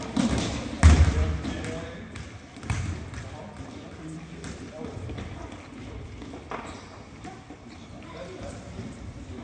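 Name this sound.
soccer ball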